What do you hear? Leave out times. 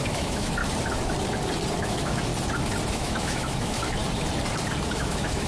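Rain falling on rainforest foliage: a steady hiss of rain with many separate drops pattering on leaves.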